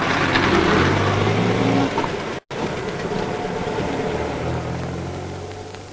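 City street traffic: buses and cars running past with a steady engine drone. The sound drops out for an instant about halfway through, and another engine hum swells up near the end.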